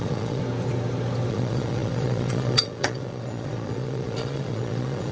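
A fork clinking against a bowl as cooked vegetables are mixed: a few light clinks, two close together about two and a half seconds in and one near the end, over a steady low hum.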